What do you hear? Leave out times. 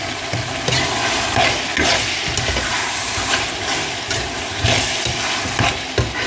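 Okra, tomatoes, onion and peppers sizzling in oil in a frying pan while a spoon stirs them.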